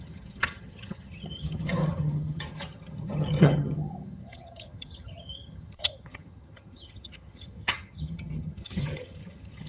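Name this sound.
sizzling food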